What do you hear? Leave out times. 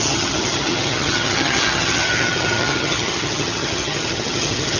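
Pressure-washer pump motor running steadily, with a high-pressure water jet hissing and spattering against the side of a truck as it is washed down.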